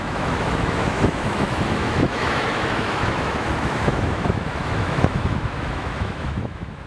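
Wind buffeting the microphone of a camera mounted on the outside of a moving car, over road and traffic noise from the car and the vehicles around it. The noise fades down near the end.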